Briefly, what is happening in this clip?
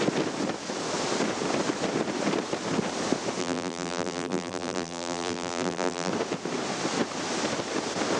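Water washing across a flooded ship's deck, with wind blowing on the microphone: a steady, loud rush with no pauses.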